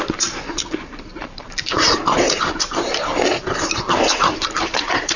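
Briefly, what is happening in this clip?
Close-miked mouth sounds of people eating noodles.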